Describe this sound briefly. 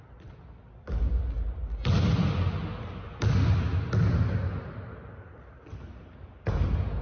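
Basketball bouncing on a hardwood gym court: about five separate, irregularly spaced bounces, each with a long echo in the big gym hall.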